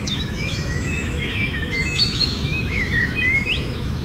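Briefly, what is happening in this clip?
Small birds chirping and twittering continuously in many short, quick calls and rapid trills.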